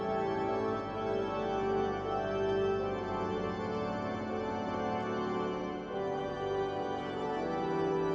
Mariendom, Neviges, Germany - Organ at the end of the church service
Organ at the end of the church service celebrating the end of a silesian "Mother Anna Pilgrimage"
27 July 2009, 15:31